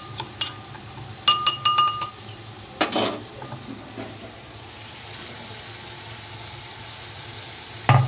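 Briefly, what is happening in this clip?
A metal spoon stirring and scraping wet masala paste in a steel cup, with several sharp ringing clinks of spoon on steel, over the steady sizzle of onion and tomato frying in oil in a kadhai.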